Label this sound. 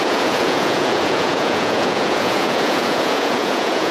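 ocean waves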